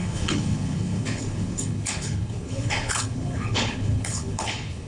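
Clear slime squeezed and pressed by hand in a glass bowl, making irregular sharp clicking pops, about two a second.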